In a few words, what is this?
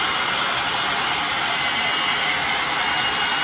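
hair dryer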